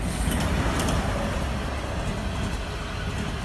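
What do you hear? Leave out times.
A white high-speed electric multiple-unit train passing, with rhythmic wheel clatter and steady tones.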